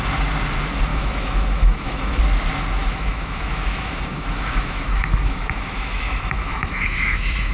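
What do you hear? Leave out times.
Skis sliding on packed snow, a steady hiss with scattered sharp clicks and several short louder scraping hisses, with wind rumbling on the microphone underneath.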